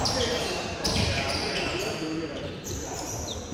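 Basketball game in a gym: a basketball bouncing on the hardwood court, with a few sharp thuds, and players' voices, all echoing in the large hall.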